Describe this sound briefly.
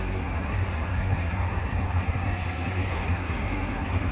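Alsthom diesel-electric locomotive running with a steady low engine rumble.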